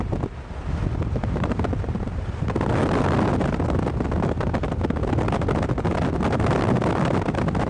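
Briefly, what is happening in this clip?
Strong, gusty storm inflow wind rushing over the microphone, mixed with the road noise of a moving car.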